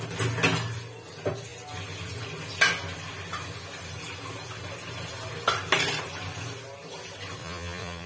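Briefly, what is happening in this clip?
Steel utensils and pots clanking against each other now and then as dishes are washed at a kitchen sink, over a steady low hum.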